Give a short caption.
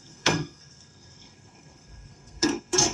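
Gas stove burner knob being turned off.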